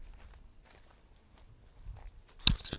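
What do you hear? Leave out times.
Footsteps crunching and scuffing through dry leaf litter on orchard ground.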